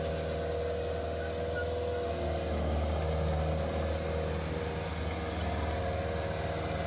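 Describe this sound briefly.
Cat 289C compact track loader's diesel engine running steadily as the machine drives and turns.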